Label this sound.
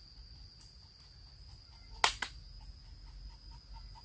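hand claps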